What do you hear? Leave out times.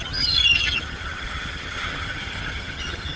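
Gulls calling.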